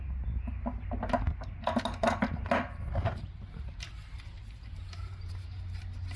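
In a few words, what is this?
power driver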